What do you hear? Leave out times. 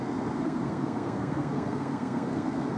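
London Midland Class 350 Desiro electric multiple unit standing at the platform, its equipment giving a steady hum.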